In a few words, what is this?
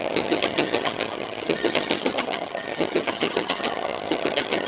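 train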